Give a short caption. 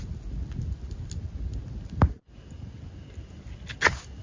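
Campfire burning with low rumbling flames and scattered crackles.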